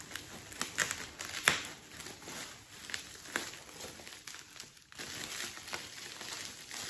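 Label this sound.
bubble wrap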